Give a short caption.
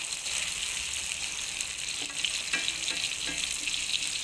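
Chopped tomatoes and onions sizzling steadily in hot oil in a pan while being stirred with a wooden spatula.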